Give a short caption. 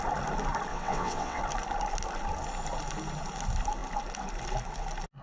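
Underwater recording through a camera housing: a scuba diver's regulator breathing.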